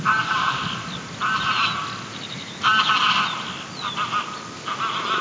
Imaging it's early in the morning about 4am in the summer. It's pitch black around you at a small pond in the middle of the forest. There is no civilization the next 5 kilometers around you. You can't see the hand in front of your eyes. Suddenly a few geese are waking up, get scared and fly away. That was such a shocking moment! O.O
Recorded with two Rode M2.